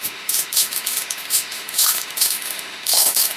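Topps Series 1 baseball trading cards being flipped and slid against one another while going through a pack: a quick run of crisp card-on-card clicks and swishes, loudest about one and a half and about two and a half seconds in.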